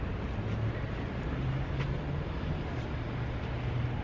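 Steady low hum of a vehicle engine running, over a wash of street noise.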